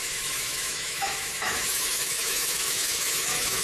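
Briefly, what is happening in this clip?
Food frying in a pan on a gas stove.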